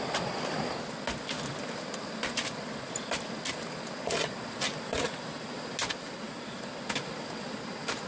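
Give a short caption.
Irregular sharp taps and clicks, some much louder than others, over a steady background hiss.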